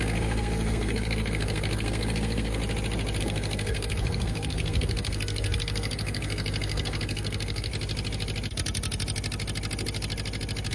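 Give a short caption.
Ford 1700 compact tractor's three-cylinder diesel engine running steadily as it pulls a single-bottom plow breaking new ground. It eases slightly as the tractor draws away.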